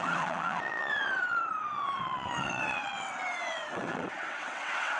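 Police car siren sounding a fast yelp, then one long wail falling in pitch over about three seconds, over road noise.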